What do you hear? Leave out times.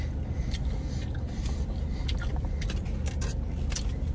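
Aluminium foil burger wrapper crinkling and a person chewing, as irregular small crackles and clicks over a steady low rumble in a car's cabin.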